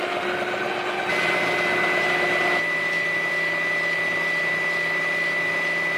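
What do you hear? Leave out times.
Electric stand mixer beating butter and sugar. After a quieter stretch with a single knock.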